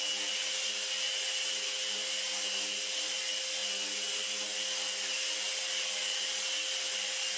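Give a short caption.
Festool Rotex RO 150 random-orbit sander with a 120-grit disc running steadily against rough wall plaster, with no dust extractor running, giving a constant motor whine over the sanding noise.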